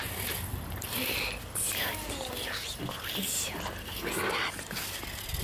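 Soft, indistinct talking, quiet and breathy, with no clear words.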